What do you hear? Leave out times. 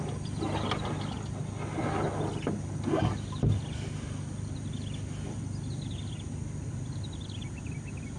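Fishing gear being handled in a wooden boat: rustling and scraping.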